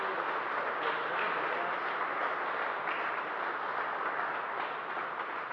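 Applause from a small group of people, tapering off near the end.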